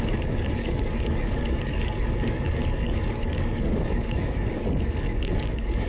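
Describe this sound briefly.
Road bicycle climbing on asphalt, heard from a handlebar-mounted camera: steady rumble of tyres on the road and vibration through the mount.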